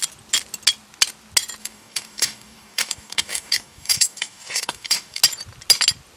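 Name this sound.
pliers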